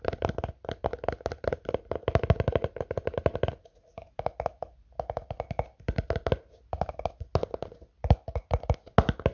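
Fast fingertip tapping on a clear plastic cotton-swab tub: quick runs of sharp, hollow-sounding taps with short pauses between them.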